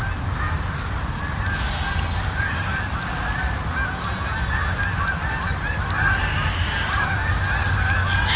Riehl, Köln, Deutschland - in the Rhein meadows: sheep, geese, a shot
Cologne, sheep in the meadows at river Rhein near Muelheim, a couple of geese flying around, a sudden shot. traffic hum from then nearby bridges.
(LS5, Primo EM172 binaural)
10 September 2012, 19:20